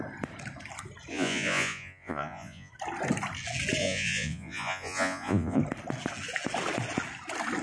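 Choppy sea water splashing and sloshing against a small outrigger boat's hull as it rocks in the waves, in irregular surges with scattered sharp slaps and knocks.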